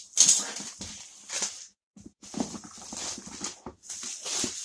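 Plastic shrink-wrap being torn and crinkled off a cardboard board-game box, in a string of irregular rustling bursts.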